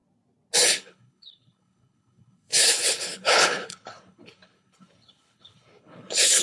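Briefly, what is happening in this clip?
A person breathing close to the microphone.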